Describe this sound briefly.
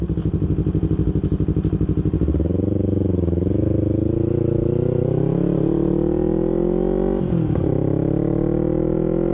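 Yamaha New MT-25's 250 cc parallel-twin engine running through an R9 H2 full-system aftermarket exhaust while riding.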